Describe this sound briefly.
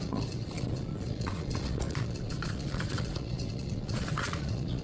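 White paperboard packaging of a tablet box being handled: scattered light taps, scrapes and rustles as the cardboard sleeve and box tray are opened and moved, over a steady low hum.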